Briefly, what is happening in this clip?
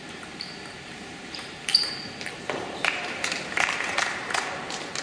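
Table tennis ball clicking off the table and bats.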